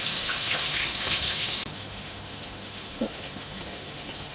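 Tofu frying in hot oil: a dense sizzle full of fine crackles that drops suddenly about two seconds in to a low hiss with a few scattered pops.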